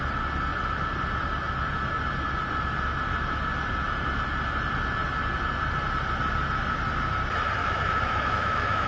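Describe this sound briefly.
Twin turboprop engines of a Canadair CL-415 water bomber running steadily with a high whine over a low rumble and rushing noise, as it skims the water to scoop its load.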